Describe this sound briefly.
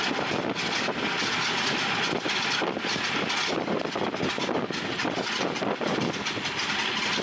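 The three radial engines of a 1929 Ford Trimotor running at low power. Wind buffeting the microphone partly masks them, with gusty swells in loudness.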